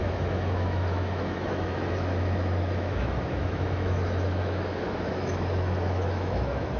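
Steady diesel truck engine sound from the radio-controlled model trucks' sound modules, a low, even drone over the noise of a busy exhibition hall.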